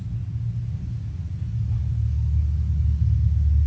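A low, steady rumble with no speech, growing louder in the second half.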